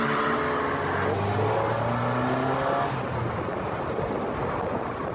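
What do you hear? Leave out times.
Car engine revving up under hard acceleration.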